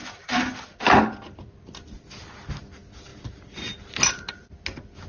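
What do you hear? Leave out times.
Scattered clicks and light metal taps of hand tools on old, rusty motorcycle parts.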